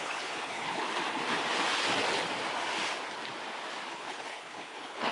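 Sea surf washing over a rocky shore, with wind buffeting the microphone. The wash swells louder about one and a half seconds in, then eases.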